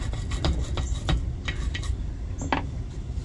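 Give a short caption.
Small nylon-bristle brush scrubbing the painted metal case of a Coleman 508 camp stove: a faint run of short scratchy strokes.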